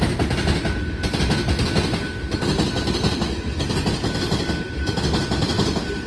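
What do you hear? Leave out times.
Loaded rock train of open-top gondola cars rolling past close by: a steady rumble of steel wheels on rail with a regular clacking beat as the wheel trucks pass.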